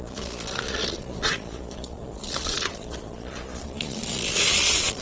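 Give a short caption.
Close-up eating sounds: plastic wrap and packaging crinkling in the hands, with bites and chewing of a cob of sweet corn held in plastic wrap.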